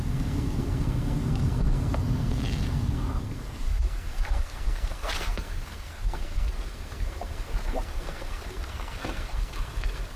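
Ambient sound aboard a bass boat on open water: a low steady hum for the first few seconds, then a lower, gusting rumble of wind on the microphone with a few faint short sounds.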